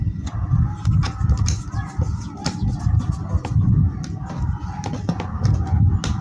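Black PVC insulating tape being pulled off the roll and wound round a twisted electrical wire joint: irregular crackling and clicking of the tape, with dull thumps of hands handling the wires.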